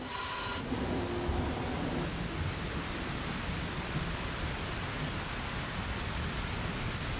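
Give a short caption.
Steady heavy rain with low rolls of thunder.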